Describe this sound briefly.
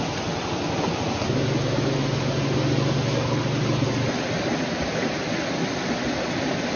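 Steady rushing of a shallow rocky stream.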